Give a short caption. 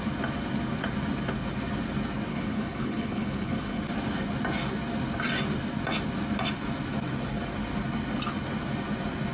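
Steady low hum under egg cooking in a rectangular tamagoyaki pan.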